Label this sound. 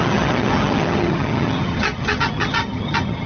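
bus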